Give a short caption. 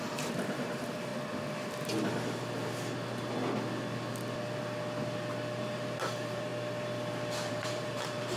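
Kitchen work: water sloshing as seaweed is rinsed by hand in a stainless sink, with scattered knocks and clatter of kitchenware over a steady hum.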